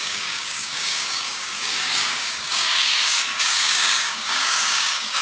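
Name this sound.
steam locomotive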